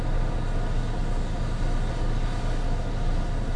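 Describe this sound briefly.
Car engine idling with a steady low hum, heard from inside the cabin.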